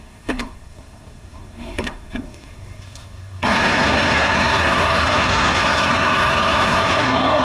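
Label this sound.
bandsaw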